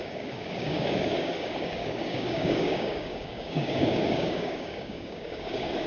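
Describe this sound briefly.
Small lake waves washing in against the shore one after another.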